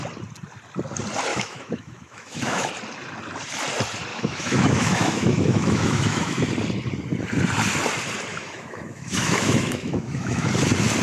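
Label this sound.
surf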